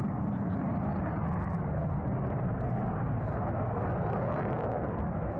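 Two J79 turbojet engines of a JASDF F-4EJ Kai Phantom II in a display flight overhead, a loud, steady, deep jet noise.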